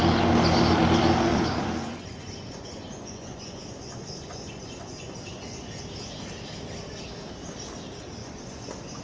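Steady low engine drone from a passing tanker, a hum with several pitches, stopping abruptly about two seconds in. After it, quieter open-air background with faint chirping of insects and birds.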